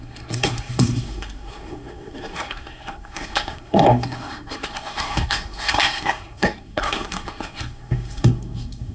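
Hands tearing the plastic wrap off a sealed cardboard trading-card box and opening it, with irregular scratching, tearing and cardboard scraping sounds. The loudest tear comes about three and a half seconds in.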